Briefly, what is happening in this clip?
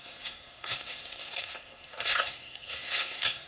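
Cut wooden sapling poles knocked and dropped onto a pile, with rustling through dry leaf litter.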